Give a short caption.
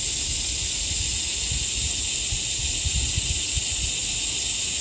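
Steady, high-pitched insect chorus with a regular fast pulsing on top.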